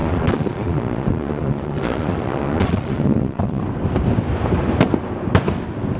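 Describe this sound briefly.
Aerial firework shells bursting with sharp bangs over a continuous low rumble.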